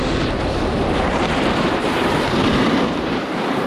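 Steady, loud wind rush on the microphone of a camera moving fast down a ski slope, mixed with snowboard edges scraping as they carve through groomed snow.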